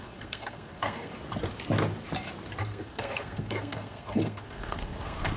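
Cutlery and dishes clinking and scraping at a dinner table: scattered light knocks and clicks, about a second apart.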